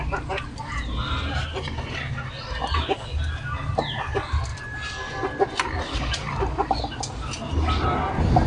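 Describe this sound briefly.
Chickens clucking.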